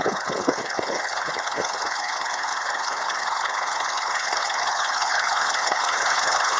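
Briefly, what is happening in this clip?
Hyundai Solaris 1.4-litre G4FA 16-valve four-cylinder engine idling steadily, heard up close in the open engine bay.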